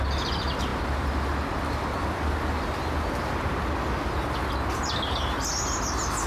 Contención Island Day 12 inner southeast - Walking to the sounds of Contención Island Day 12 Saturday January 16th
The Drive Moor Crescent Moorside Little Moor Jesmond Dene Road
A westie
is scared of my hat
and has to be dragged past by her owner
At the end of the lane
a couple
unload pallets from the boot of their car
into the allotments
Treetop starlings call